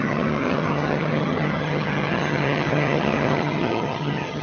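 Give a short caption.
A 70 MPa high-pressure plunger water pump unit running.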